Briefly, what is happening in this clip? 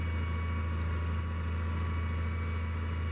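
Case IH 1056 XL tractor's six-cylinder diesel engine running steadily under load while pulling a four-furrow plough, heard from inside the cab.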